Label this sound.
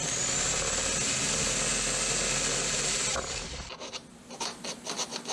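cordless drill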